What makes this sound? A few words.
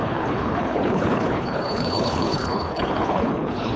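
clothing rustle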